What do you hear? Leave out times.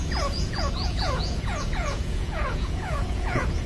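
Grey francolin calling.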